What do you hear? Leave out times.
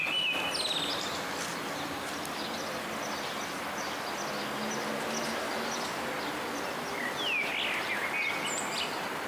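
Steady background noise of a city with small birds chirping in four short bursts.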